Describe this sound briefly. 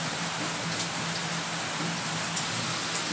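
Heavy rain falling steadily, an even hiss with scattered ticks of individual drops.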